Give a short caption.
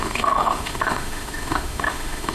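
Playback of a noise-reduced voice recording from the audio editor.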